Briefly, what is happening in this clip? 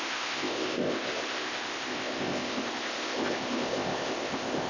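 Heavy rain pouring on wet ground and puddles, a steady hiss.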